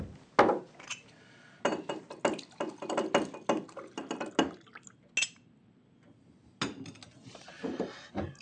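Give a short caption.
Glass clinking and knocking as a crystal decanter, its glass stopper and a cut-glass tumbler are handled.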